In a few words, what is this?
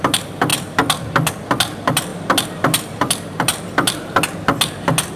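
table tennis ball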